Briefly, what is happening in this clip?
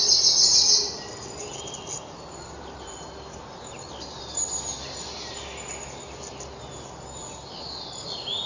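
Birds calling outdoors, with scattered chirps and two bursts of rapid, high-pitched trills.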